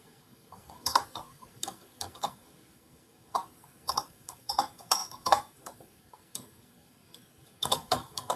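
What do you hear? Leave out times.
Typing on a computer keyboard.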